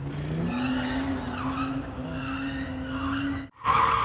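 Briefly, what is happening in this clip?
A car engine revving with tyres squealing as a sedan drifts through a turn.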